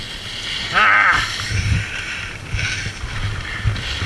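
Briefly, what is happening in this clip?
Ski edges scraping and skidding on hard-packed snow as a skier carves down and stops, with wind rumble on the microphone.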